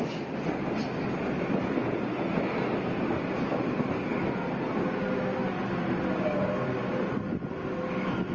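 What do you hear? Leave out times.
Berlin U-Bahn train running into the station out of the tunnel and past at speed, with wheels clattering over the rail joints.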